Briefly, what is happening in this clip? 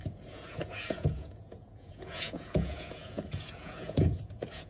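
Unboxing handling.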